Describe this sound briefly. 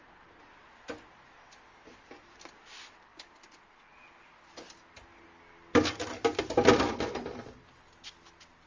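Metal clinking and clattering of a wire rotisserie basket being handled over a stainless-steel bowl as chicken wings are tipped out of it. Scattered small clinks.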